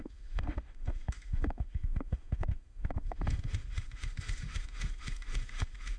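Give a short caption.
Footsteps on dirt and gravel, a quick uneven run of thumps carried through a body-worn action camera.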